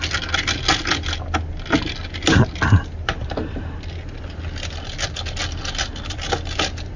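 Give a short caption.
Small Phillips screwdriver turning screws in a laptop's plastic bottom cover: scattered light clicks and short scrapes of the driver tip on the screw heads and case.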